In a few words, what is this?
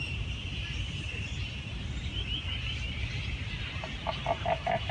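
bird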